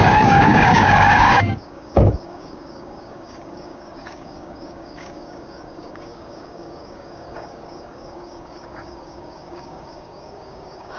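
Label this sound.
car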